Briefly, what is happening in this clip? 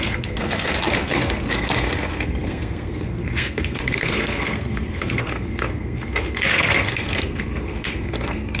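Intermittent crinkling and rustling of a quart-size plastic Ziploc bag as shredded lettuce is packed into it, with a few light ticks.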